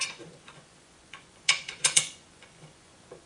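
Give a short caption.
Irregular metallic clicks and clinks as a steel TV-mount cross bracket is held to the back of a TV and its short screws are turned in with a hand screwdriver. The clicks come in scattered clusters with short pauses between them.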